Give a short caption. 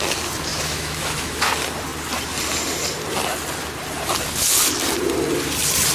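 Spade blade being pushed and stamped into grass turf, with scattered crunches and rustles as the sod is cut and boots shift on the grass, over a steady low hum.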